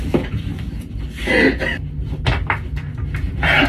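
A person's breathy gasps and soft vocal sounds, with a few faint clicks in between.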